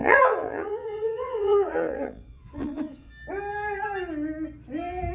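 A dog howling in drawn-out, wavering 'talking' howls. A long howl rises and falls over about two seconds, a shorter one comes about three seconds in, and a brief one follows near the end.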